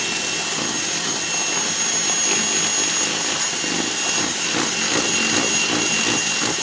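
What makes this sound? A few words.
hand mixer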